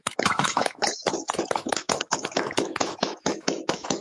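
Several people clapping through their video-call microphones: a dense, irregular round of applause.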